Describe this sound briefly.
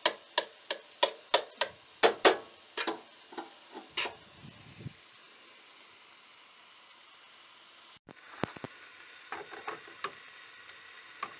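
Ground chicken with onion, tomato and peppers frying in a stainless steel skillet, stirred with a metal spoon.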